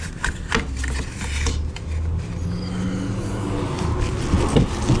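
Hard plastic Fangs skid protector being worked into place by hand against the Corvette's front air dam and radiator support, giving scattered knocks, clicks and light scraping, with a sharper knock about four and a half seconds in. A steady low hum runs underneath.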